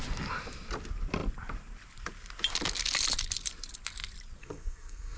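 Scattered metallic clicks and knocks of pliers and a surface lure's treble hooks against a fish-lip gripper as a fish is unhooked by hand, with a short burst of hiss about three seconds in.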